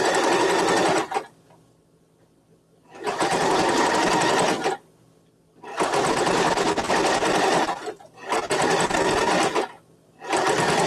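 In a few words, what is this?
sewing machine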